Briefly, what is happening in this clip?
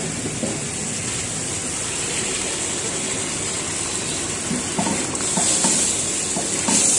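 A metal spatula stirring and scraping leafy greens frying in a wok, with steady sizzling and knocks of the spatula against the pan.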